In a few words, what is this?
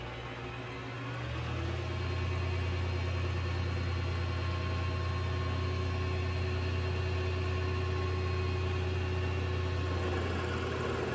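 lathe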